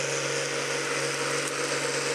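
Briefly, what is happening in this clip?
John Deere 4020 tractor's six-cylinder engine at full throttle under load, pulling a weight-transfer sled.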